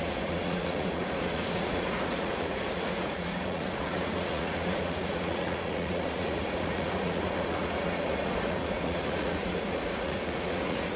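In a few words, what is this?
freight train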